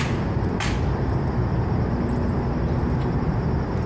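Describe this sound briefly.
About a dozen sharp, separate clicks and taps, spaced unevenly with small clusters, from the Tomb guards' metal-tapped heels and rifle drill, over a steady low rumble.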